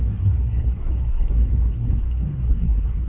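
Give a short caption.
Van driving on a road, heard from inside the cabin: a steady low engine and road rumble.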